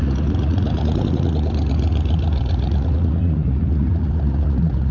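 A vehicle engine running steadily at low revs, a deep, even rumble.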